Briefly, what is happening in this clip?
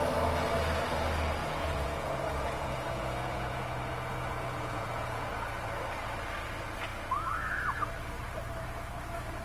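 A motor vehicle drives slowly past.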